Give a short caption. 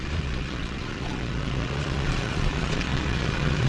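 Off-road SUVs crawling along a dirt trail, engines running low with tyre noise.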